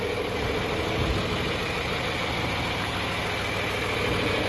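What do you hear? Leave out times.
John Deere 2955 tractor's six-cylinder diesel engine idling steadily.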